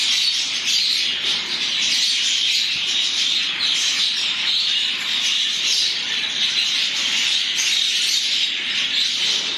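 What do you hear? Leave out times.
A large flock of budgerigars chattering at once: a dense, continuous high-pitched chirping and warbling that never lets up.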